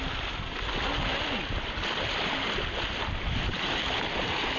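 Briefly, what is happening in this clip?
Steady rush and splash of water along the bow of a small sailing boat under way, with a low rumble of wind on the microphone.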